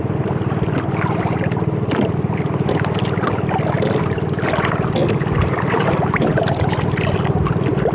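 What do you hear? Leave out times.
Small clicks and knocks of a fishing handline, hook and catch being handled on an outrigger boat, over a steady low hum.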